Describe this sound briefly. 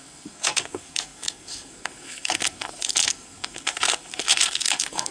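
Stiff clear plastic blister pack crackling and clicking as it is handled and pried open.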